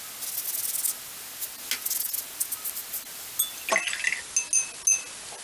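A paintbrush at work among watercolour paint pans and a glass of rinse water: soft scrubbing and light taps, then several sharp clinks with a brief glassy ring a little past halfway.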